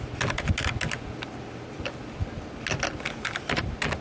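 Typing on a computer keyboard: short runs of quick key clicks with pauses between, about half a second in, around three seconds in, and again near the end.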